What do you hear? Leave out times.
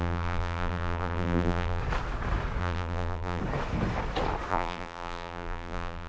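Wind buffeting the microphone over the rumble of a Salsa Bear Grease fat bike's tyres rolling over a thinly snowed forest trail, with light clicks and rattles from the bike.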